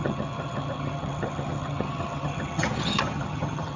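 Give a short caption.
Bagel Systems iLam Pro laminating and foiling machine running with a steady low hum and a few sharp mechanical clicks.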